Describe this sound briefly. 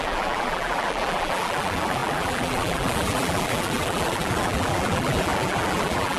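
Steady rush of sea waves and wind buffeting the microphone.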